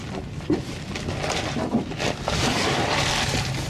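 Rustling and scraping handling noise with a few light knocks as the camera is moved about under the van, loudest between about two and a half and three and a half seconds in.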